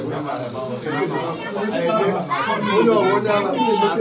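Several voices talking over one another, children's voices among them.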